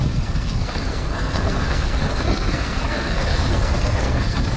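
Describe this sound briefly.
Wind buffeting the microphone of a mountain bike rider's camera, over the rumble of knobby tyres rolling fast on a dirt trail.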